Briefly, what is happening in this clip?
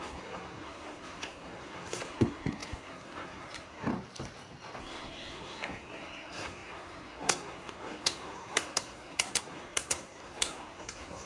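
Fingers scraping and wiping food off a ceramic plate.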